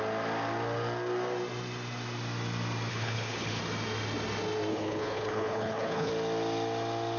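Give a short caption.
Turbocharged Honda Civic four-cylinder running on a chassis dyno under load.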